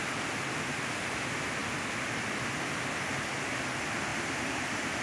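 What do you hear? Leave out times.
Waterfall with a heavy flow of foaming water pouring over rocks: a loud, steady rush of water with no change.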